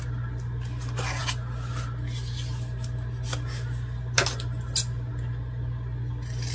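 Scissors snipping paper, a few short sharp cuts in the second half, with paper being handled in between. A steady low hum runs underneath.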